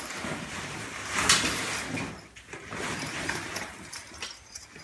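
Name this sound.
canvas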